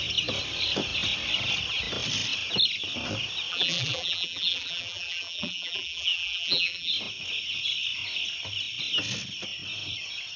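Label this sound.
chicken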